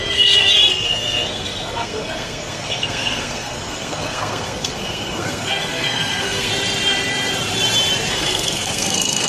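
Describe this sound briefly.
Busy roadside sound of indistinct crowd voices and traffic. Short, high-pitched vehicle horn toots repeat on and off throughout.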